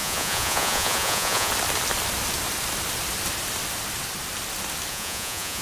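Steady rain falling, a little heavier about half a second in and then easing slightly.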